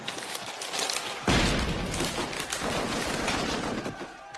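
Battlefield gunfire: a dense fusillade of rifle shots that gets suddenly louder about one and a half seconds in.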